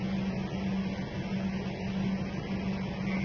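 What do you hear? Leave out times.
A steady low machine hum under a constant even noise, with no breaks or sudden sounds.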